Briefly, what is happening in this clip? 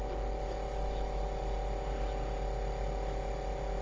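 Apple II floppy disk drive spinning and reading the DOS 3.3 System Master disk during boot, a steady buzzy whirr over a low hum, while Integer BASIC loads into the language card.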